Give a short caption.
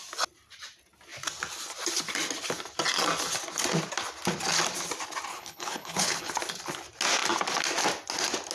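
Cardboard box being opened and a clear plastic blister tray slid out of it.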